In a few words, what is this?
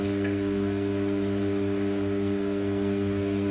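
pottery wheel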